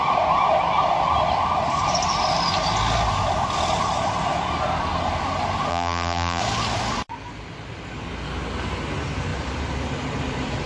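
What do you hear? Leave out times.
Fire engine siren: a slow wail rising and falling.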